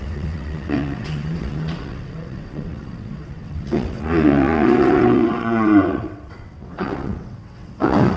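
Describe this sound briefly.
Young cattle mooing.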